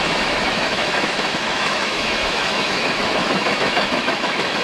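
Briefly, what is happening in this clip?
Freight train of tank cars and covered hopper cars rolling past close by: a steady, loud noise of steel wheels on rail with clickety-clack over the rail joints.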